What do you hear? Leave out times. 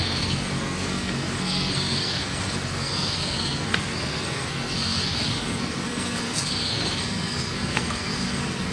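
Animal calls.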